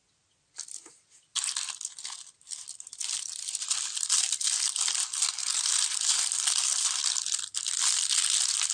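Sheet of tissue paper being crinkled and rustled by hand: a short rustle, then continuous crackling from about one and a half seconds in, with a brief break, stopping shortly before the end.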